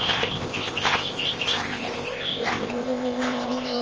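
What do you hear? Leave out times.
Insects stridulating in the summer trees.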